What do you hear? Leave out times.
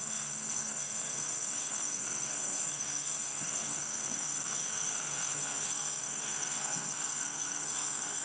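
Welded-rail train creeping along while long steel rails slide off its cars: a steady high-pitched squeal of steel on steel over the low hum of the unloading machine's engine.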